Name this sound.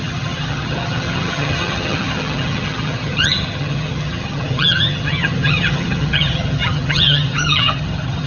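puppy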